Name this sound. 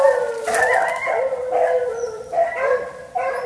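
dog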